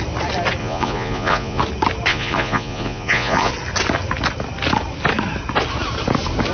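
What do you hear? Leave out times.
One-wall handball rally: a rubber handball slapped by hand and smacking off the concrete wall and court, sharp slaps coming in quick clusters with gaps between points, along with sneaker footsteps on concrete.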